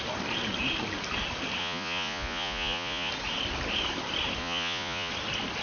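Shallow stream water trickling and running over rocks, with a high call pulsing steadily about two to three times a second over it.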